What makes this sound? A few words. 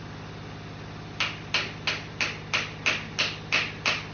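hammer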